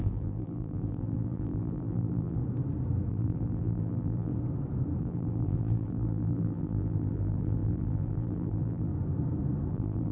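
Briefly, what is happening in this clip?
Road noise inside a moving car's cabin: a steady low rumble of tyres and engine, with a few faint clicks.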